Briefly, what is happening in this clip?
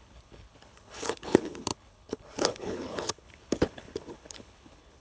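A blade slicing through packing tape on a cardboard parcel in short, scratchy strokes, with sharp clicks and rustling of the box between them. The parcel is heavily taped, so the cutting comes in repeated bursts with pauses.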